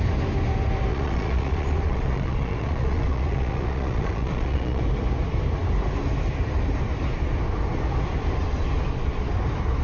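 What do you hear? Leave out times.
Passenger train coaches rushing past at speed, a loud steady rumble of wheels on the rails.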